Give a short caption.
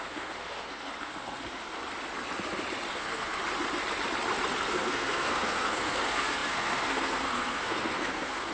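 Running water from a rock waterfall spilling into a pool.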